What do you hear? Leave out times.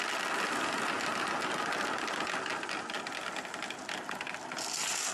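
Many glass marbles rolling and clattering down perforated pegboard ramps, a dense rattle of clicks, with billiard balls rolling among them.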